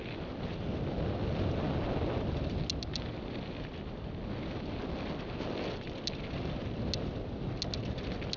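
Wind buffeting a helmet camera's microphone over the rumble of mountain bike tyres on a dirt trail, a steady noise throughout. About eight sharp ticks stand out, scattered through it.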